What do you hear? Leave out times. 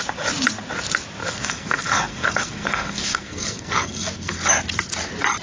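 Stone roller crushing and grinding garlic cloves on a flat stone grinding slab (shil-nora), making rapid, irregular knocks and scrapes of stone on stone.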